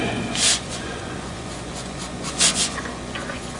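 Pencil scratching on drawing paper in several short shading strokes.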